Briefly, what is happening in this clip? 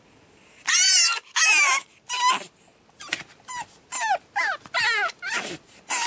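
Pug puppy screaming in its crate.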